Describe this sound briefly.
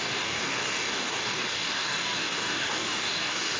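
Passenger train coaches rolling past at close range, with a steady, loud rumble of steel wheels running on the rails.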